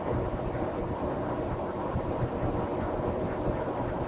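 Steady low background noise with no distinct sounds.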